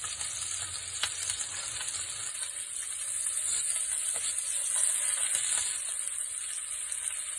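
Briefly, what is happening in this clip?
Steak, garlic and thyme sizzling in foaming butter in a stainless steel frying pan, with fine crackles throughout.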